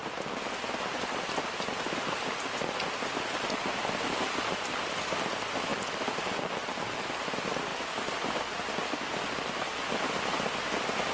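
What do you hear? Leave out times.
Heavy rain pouring down steadily, a dense, even patter of drops.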